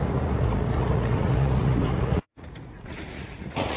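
Steady wind noise with a low hum on an outdoor security camera's microphone, cutting off abruptly about two and a half seconds in. Quieter outdoor noise follows, with a rustle of dry leaves near the end as an animal runs through them.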